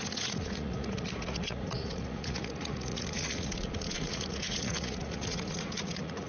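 A package being opened by hand: its wrapping crackles and crinkles in a dense run of irregular clicks and scrapes.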